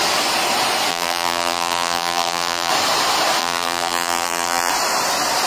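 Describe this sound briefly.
Handheld hair dryer running steadily at full power, blowing on a canvas of wet acrylic paint.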